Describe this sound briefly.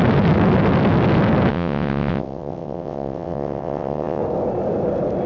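YF-16's Pratt & Whitney F100 turbofan at high power, a loud, steady jet roar.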